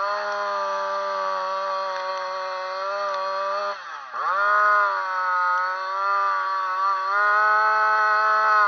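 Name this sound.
power saw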